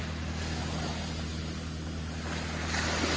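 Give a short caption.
Small, gentle ocean waves washing up a soft sand beach and drawing back.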